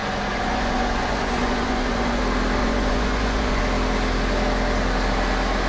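A Toyota Corolla's 1.8-litre four-cylinder engine idling steadily just after an oil change, running to circulate the fresh oil through the engine before the level is checked.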